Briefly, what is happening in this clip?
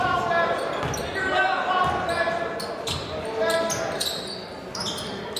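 A basketball dribbling on a hardwood gym floor, with voices of players and spectators calling out, all echoing in a large gymnasium.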